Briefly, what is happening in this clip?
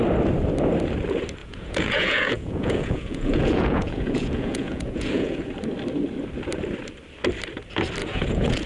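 Snowboard sliding fast over packed snow, with wind rushing over the camera's microphone and the board's edges scraping the surface.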